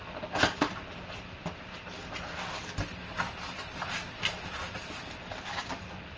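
Cardboard flap of a Panini Mosaic Basketball card box being opened and the plastic-wrapped pack inside crinkled and pulled out, with cards sliding free: a run of crackly rustles and clicks, the sharpest snap under half a second in.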